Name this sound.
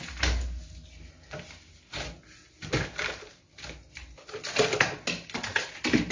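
monkey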